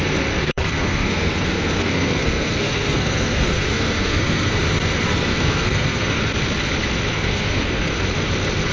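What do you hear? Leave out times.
Motorcycle on the move.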